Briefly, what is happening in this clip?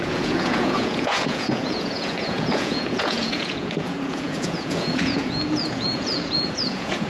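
Outdoor ambience: a bird repeats short, high chirps in quick runs over the crunch of footsteps on gravel and a few sharp clicks.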